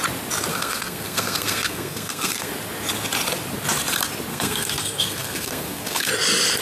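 Cardboard tube being handled as its cut flaps are pressed outward, making a run of irregular light clicks and creases, with a longer rustle near the end.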